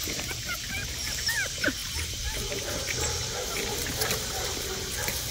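Puppies whimpering faintly, a few short high squeaks about one and a half seconds in.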